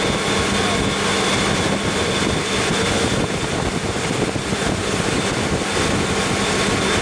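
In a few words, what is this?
boat engine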